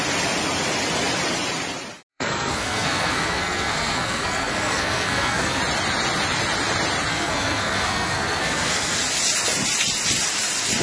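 Floodwater rushing in a steady torrent. It cuts out briefly about two seconds in, and a few low thumps come near the end.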